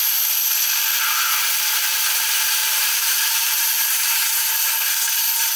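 Oxy-fuel cutting torch cutting through steel frame plate with a steady hiss, traced around an existing hole to enlarge it.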